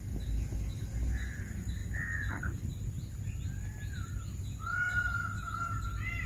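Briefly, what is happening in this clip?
Wild birds calling around the display ground.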